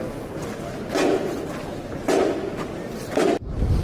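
Three sharp, evenly spaced beats about a second apart, keeping walking time for a marching band. A sudden cut near the end gives way to a steady low rumble.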